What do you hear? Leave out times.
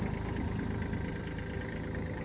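Kubota A211N compact tractor's diesel engine running steadily while the tractor is driven over rough ground.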